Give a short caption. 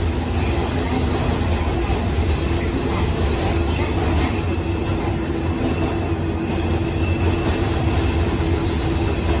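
Hankai Tramway streetcar with nose-suspended traction motors running, heard from inside the car: a steady low rumble of wheels on rail with the motors' steady gear whine.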